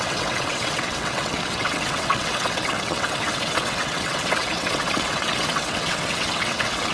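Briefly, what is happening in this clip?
Hot oil frying in a tractor plow disc.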